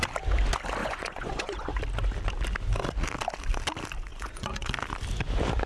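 Slush and water sloshing in an ice-fishing hole, with many sharp, crackly clicks of ice shards knocking together.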